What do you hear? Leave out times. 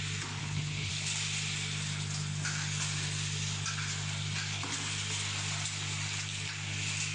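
Industrial walnut-cracking machine and separating line running: a steady motor hum under a dense hiss and rattle of cracked walnuts and shell moving through the line.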